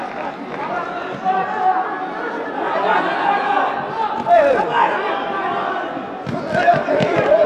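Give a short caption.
Overlapping shouts and chatter from a crowd and ringside voices in a large hall during a boxing bout, with a few sudden louder moments.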